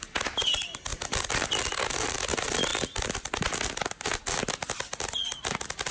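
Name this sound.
firework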